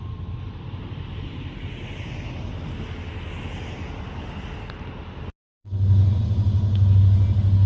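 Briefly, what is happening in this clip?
A freight train of container cars rumbling past.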